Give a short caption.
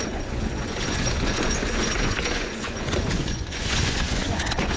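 Mountain bike descending fast on a dirt singletrack: steady wind rush on the microphone and tyre noise on dirt, with constant irregular rattling and clatter from the bike over bumps.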